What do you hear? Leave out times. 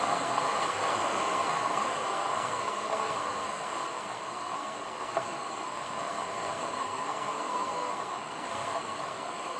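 Steady road noise of a car driving: an even hiss of tyres on pavement with no distinct engine note.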